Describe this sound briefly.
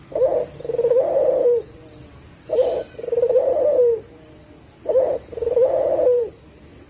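White Barbary dove (puter) cooing over and over.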